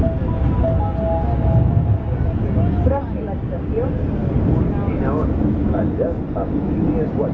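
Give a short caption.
Metro trains heard from inside and beside the cars. There is a continuous rumble of wheels on rails.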